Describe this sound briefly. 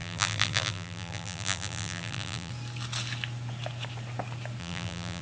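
A baby biting and chewing a Happy Baby teething wafer: faint crisp crunches and mouth clicks in three clusters.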